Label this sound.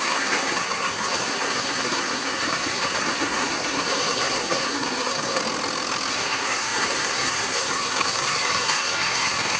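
truck engine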